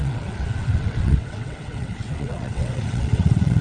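Small motorcycle engines running, with one motorcycle approaching and growing louder near the end.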